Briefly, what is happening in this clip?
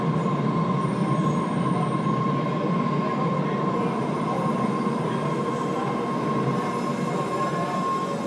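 MBTA Red Line subway train pulling into the station and standing at the platform.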